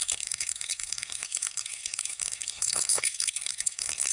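Plastic rubber-band loom being handled and shifted, giving a dense run of small clicks and rattles that is busiest near the end.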